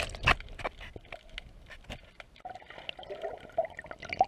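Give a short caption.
Underwater sound picked up by a submerged camera: muffled water gurgling and bubbling, scattered with many sharp clicks.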